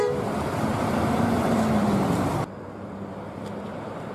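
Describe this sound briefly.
Intercity bus engines running in traffic.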